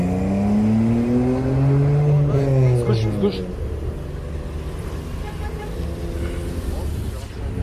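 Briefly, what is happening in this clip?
City street traffic.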